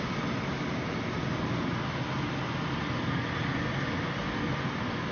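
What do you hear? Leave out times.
Falafel balls deep-frying in a pot of hot oil, making a steady, even sizzle.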